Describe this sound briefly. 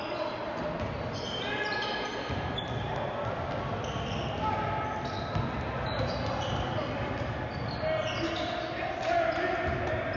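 Basketball game sounds in a gym: players' and spectators' voices calling out, with a basketball bouncing on the hardwood court and scattered sharp knocks.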